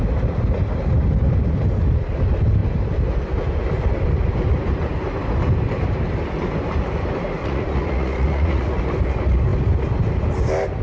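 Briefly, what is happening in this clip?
Sierra Railway No. 3, a 4-6-0 steam locomotive, rolling by close up with its wheels and running gear clattering on the rails.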